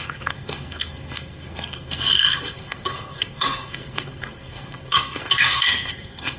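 Eating sounds: a spoon and fork scraping and clinking on a ceramic plate as rice is gathered, with chewing in between. The sounds come as a few short scrapes and sharp clinks, the loudest near the end.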